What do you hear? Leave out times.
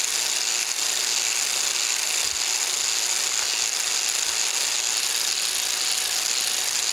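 Biax power scraper running steadily, its blade chattering rapidly as it cuts a crosshatch pass across the cast iron cross slide. This is the roughing stage, taking down the high spots that showed up in the contact pattern.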